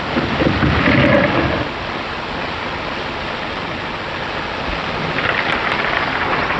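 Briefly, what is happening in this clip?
Steady heavy hiss of an early sound-film soundtrack.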